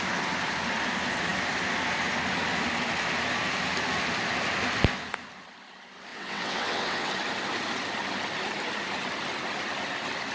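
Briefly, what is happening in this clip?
Steady hum and hiss of an HO-scale Stewart Hobbies diesel locomotive running on a model railroad layout.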